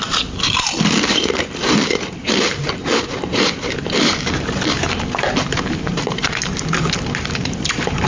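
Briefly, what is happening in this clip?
Close-miked biting and chewing of crunchy ridged potato chips: dense, crackling crunches.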